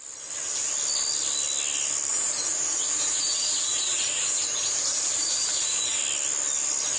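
Insects calling in a steady, high-pitched drone, with faint bird chirps scattered through it. It fades in just after the start.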